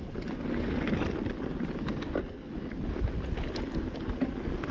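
Mountain bike rolling downhill on a loose gravel and dirt trail: steady tyre and trail rumble with wind on the microphone, and one sharp knock about two seconds in.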